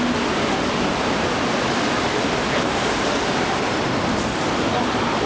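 Steady, even rushing din of downtown city street ambience, with no single distinct sound standing out.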